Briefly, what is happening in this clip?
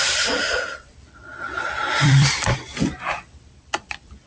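A person breathing close to the microphone: two long, hissing breaths.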